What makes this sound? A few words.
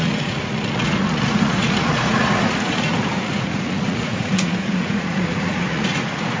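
bus engine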